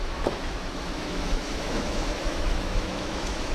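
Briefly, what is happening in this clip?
Rush of waves and churning boat wakes.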